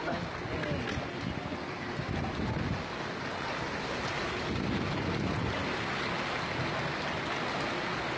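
Heavy rain falling as a steady hiss.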